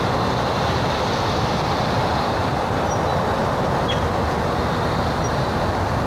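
Distant Bulleid 'West Country' Pacific three-cylinder steam locomotive working as it approaches, a steady rumble without distinct exhaust beats. A bird chirps briefly about three and a half seconds in.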